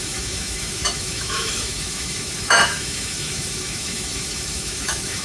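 Knife tapping and scraping against a glass bowl as chopped green onions are pushed off the blade. A few light clicks, with one sharp clink a little under three seconds in, over a steady faint hiss.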